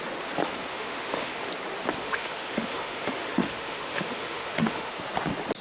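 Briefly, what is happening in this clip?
Steady high-pitched chorus of crickets, with scattered crunching, knocking footsteps of a hiker on a dirt trail.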